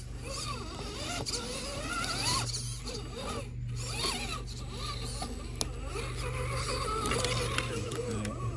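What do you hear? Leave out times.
Electric motor and geared drivetrain of a scale RC crawler whining as it climbs, the pitch rising and falling with the throttle.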